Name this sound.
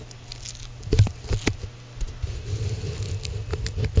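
masking tape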